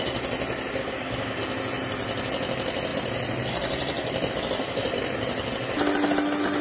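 Electric hand mixer running steadily, its twin beaters whipping egg white in a bowl while hot sugar syrup is poured in. Near the end the sound changes suddenly to a steadier hum.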